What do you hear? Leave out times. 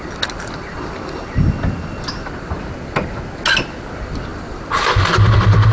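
Honda motorcycle engine.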